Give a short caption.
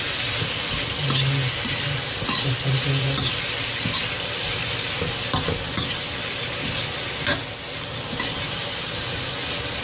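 Julienned carrots and onion sizzling in an aluminium wok, stirred with a metal spatula that scrapes and clicks against the pan now and then.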